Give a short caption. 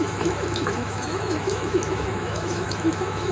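Chopped garlic sizzling in oil in a nonstick wok, with a plastic spatula scraping and tapping the pan as it is stirred. A low wavering hum runs throughout.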